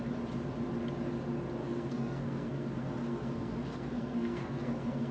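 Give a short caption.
Steady low machine hum with a constant hiss, and a few faint ticks scattered through it.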